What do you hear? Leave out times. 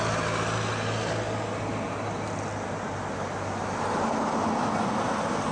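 Street traffic.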